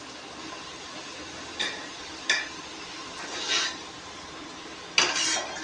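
Metal slotted spoon clinking and scraping against a metal frying pan and a steel plate as fried potato pieces are lifted out of the oil: four separate clinks, the loudest about four and a half seconds in.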